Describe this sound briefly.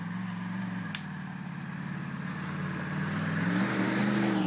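Modified Jeep Wrangler's engine revving hard under load as it claws up a steep muddy gully, its pitch rising and falling again and again, with a hiss of tyres spinning in mud.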